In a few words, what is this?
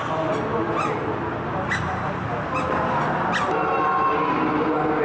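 voices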